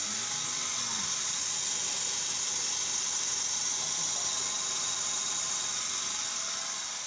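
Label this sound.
vacuum pump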